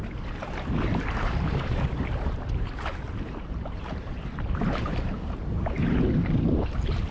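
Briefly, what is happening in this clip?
Gusty storm wind buffeting the microphone in a heavy low rumble, over the splashing and sloshing of moving water.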